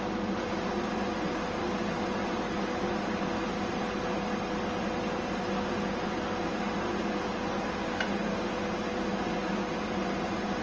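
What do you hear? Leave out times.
A steady mechanical hum, fan-like.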